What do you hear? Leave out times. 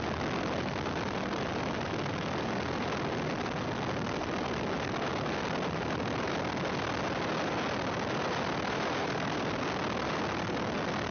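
Loud, steady rushing noise of a helicopter in flight, engine and rotor noise mixed with wind.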